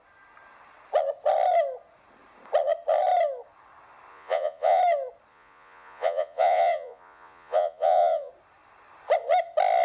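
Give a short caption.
Spotted dove cooing.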